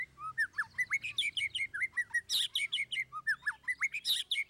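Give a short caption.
White-rumped shama singing.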